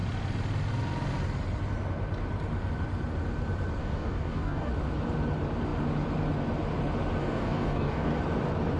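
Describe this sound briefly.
An engine running steadily with a low drone.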